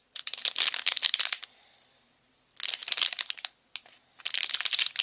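Crinkly plastic candy wrapper crackling as it is gripped and pulled at to open it, in three bursts with short pauses between.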